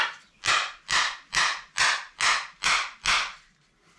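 Wooden mallet tapping the butt of a turned wooden awl handle, eight sharp knocks at about two a second, each with a short ring, the first one lighter.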